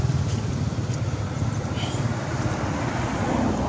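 A motor vehicle's engine and road noise passing nearby, a low rumble that slowly fades away.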